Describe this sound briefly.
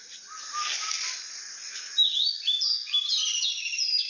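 Many songbirds chirping and whistling over one another in a dense, continuous chorus, with quick rising and falling notes.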